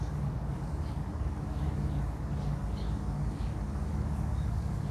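A few short, faint bird chirps about halfway through, over a steady low background hum.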